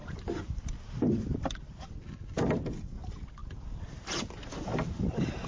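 Canoe landing against a rock shore: the paddler gets out, and the hull and a wooden paddle knock and scrape against the rock and the gunwales, one sound about every second or so. Water sloshes and wind rumbles on the microphone underneath.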